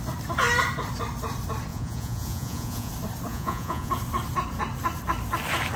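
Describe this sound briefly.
Backyard chickens clucking in runs of quick clucks.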